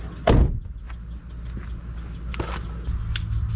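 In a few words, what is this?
sliding door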